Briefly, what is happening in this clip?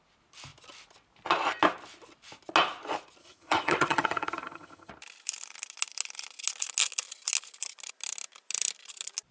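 Hand scraping and scrubbing of caked old grease and grime off a metal hoist gear housing: many short, rasping strokes.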